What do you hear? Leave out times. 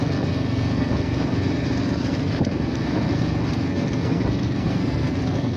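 Engine and road noise of a moving vehicle heard from on board.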